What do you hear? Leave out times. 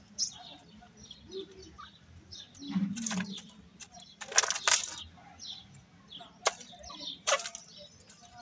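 Grey francolins in a pen giving soft, scattered calls, including a few short drawn-out notes, among sharp clicks and rustles from the birds moving about.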